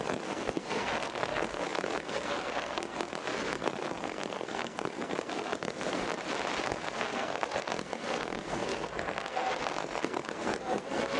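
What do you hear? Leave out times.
Aerial firework shells bursting in a dense, continuous crackle of many rapid pops, with no single boom standing out.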